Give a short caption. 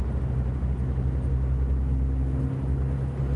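Truck engine droning steadily, heard from inside the cab on an uphill climb.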